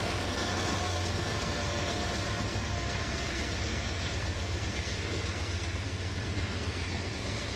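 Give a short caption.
Norfolk Southern intermodal freight train rolling past in a steady rumble, with the clatter of wheels over the rail joints.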